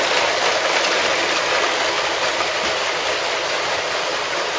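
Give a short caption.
A long Lego City passenger train with many wagons rolls along plastic Lego track, its plastic wheels running on the rails with a steady rushing clatter.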